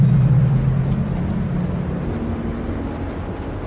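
Low, dark ambient drone from the background score, fading away over the first two seconds and leaving a faint steady hum.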